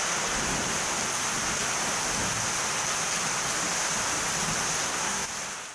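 Heavy rain pouring onto a flooded street, a steady hiss of water, which cuts off abruptly about five and a half seconds in.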